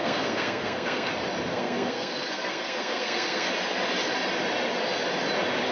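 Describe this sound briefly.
Freight train of tank cars rolling past close by: a steady rumble and rattle of steel wheels on rail, with the wheels clicking over rail joints.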